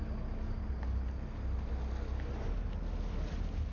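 Sport-fishing boat's engine running steadily, with wind buffeting the microphone and sea water washing along the hull.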